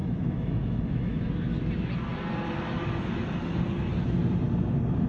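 A moving car's road and engine noise heard inside the cabin: a steady low rumble, with a faint hum rising above it in the middle.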